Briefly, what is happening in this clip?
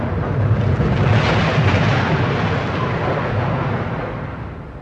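Heavy rumbling noise of a train crash: a Class 46 diesel locomotive and its passenger coaches ploughing on through the wreck of a derailed wagon at about 100 mph.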